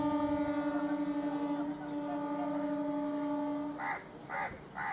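The horn of an eight-coach MEMU electric train sounding one long steady blast, which stops about three-quarters of the way through. A crow then caws three times.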